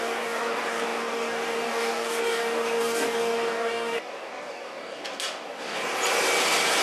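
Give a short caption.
Cooling fan of a Melles Griot 43 Series ion laser spinning up and running steadily, with a hum that rises slightly in pitch as it comes up to speed.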